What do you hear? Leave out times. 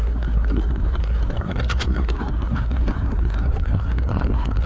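Heavy wind buffeting on an action camera's microphone as a mountain bike descends a dirt singletrack, with scattered clicks and rattles from the bike and camera mount jolting over the bumps. The rumble is loud enough to distort.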